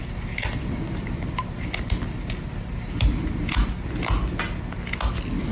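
Carving knife slicing small chips off a wood carving held in the hand: a series of sharp, crisp snicks, about eight cuts at uneven intervals.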